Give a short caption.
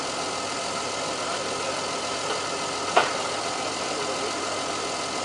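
A heavy machine's engine idling steadily.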